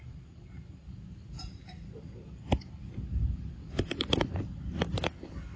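A macaque biting into an unripe green mango and tearing off its peel: one sharp crunch about two and a half seconds in, then a quick run of crunching snaps near the end, over a steady low rumble.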